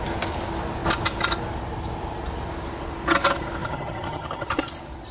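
Scattered sharp metallic clicks and clinks as hose clamps are worked off the steel drum of a spring-driven hose reel, over a steady low hum. The sound fades out near the end.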